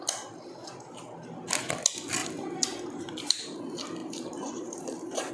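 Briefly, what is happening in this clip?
Close-miked eating sounds: wet chewing and lip smacking with many sharp clicks and crackles, from people eating roast chicken and pork with their hands.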